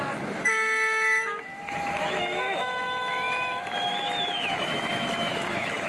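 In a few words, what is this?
truck horn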